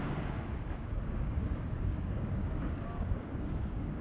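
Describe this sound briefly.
Wind rushing on the microphone over breaking waves and churning wake, with the low, steady drone of a center-console boat's twin outboard engines running through the rough inlet.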